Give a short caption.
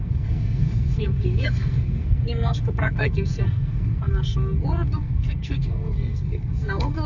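Steady low rumble of a car driving, heard from inside the cabin.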